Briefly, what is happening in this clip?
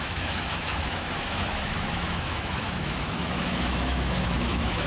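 Steady heavy rain falling, an even hiss.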